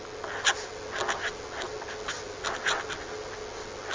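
Felt-tip marker writing by hand on paper: a faint series of about a dozen short strokes as a word is written out.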